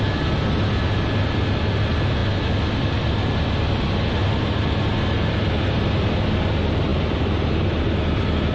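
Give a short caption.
Helicopter cabin noise in flight: the engine and rotor drone loudly and steadily, with a thin, steady high whine.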